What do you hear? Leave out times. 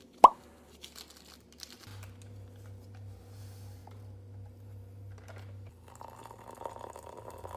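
Making coffee.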